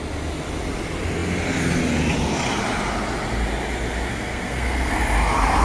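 Road traffic on a city street: cars and a nearby truck passing, a mix of engine rumble and tyre noise that grows louder over the last few seconds.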